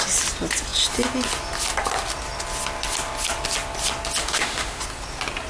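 A deck of tarot cards being shuffled by hand: a run of quick, irregular snaps and flicks of the cards.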